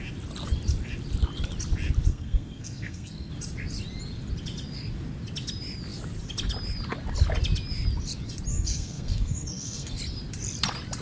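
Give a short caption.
Small birds chirping and twittering throughout, many short high calls overlapping.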